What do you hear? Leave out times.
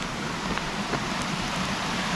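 Shallow floodwater running across a trail and trickling over rocks.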